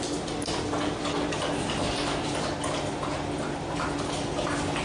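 Puppies moving about on a tile floor: light scattered clicks and ticks, with one sharper click under a second in, over a faint steady hum.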